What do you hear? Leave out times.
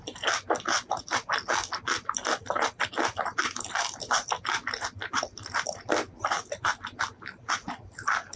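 Close-miked chewing and crunching of stuffed green chili kimchi.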